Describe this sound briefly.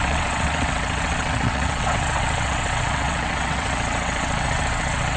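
Engine of an Arrow 1350T post-driver machine running steadily.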